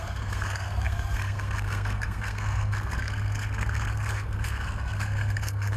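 Steady low engine drone with scattered scraping clicks over it.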